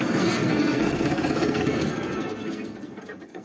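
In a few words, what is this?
engine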